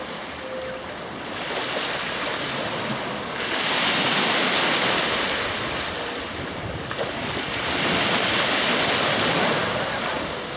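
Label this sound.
waves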